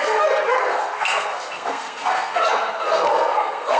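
Several dogs barking and yelping over one another, with a short lull about two seconds in.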